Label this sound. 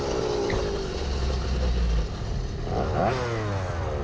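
scooter engine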